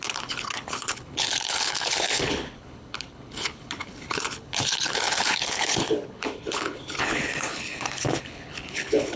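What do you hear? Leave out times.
Trading-card pack wrappers crinkling and tearing open.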